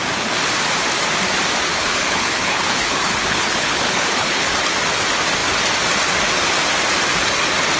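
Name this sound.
stream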